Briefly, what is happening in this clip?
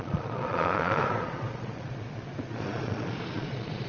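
A woman breathing slowly and deeply during a calming hand-breathing exercise.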